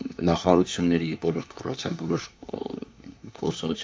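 Speech: a man talking into a studio microphone, in short phrases with brief pauses.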